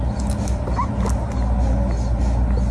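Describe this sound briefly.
Newborn puppies nursing, with a few short squeaks and small suckling clicks over a steady low hum.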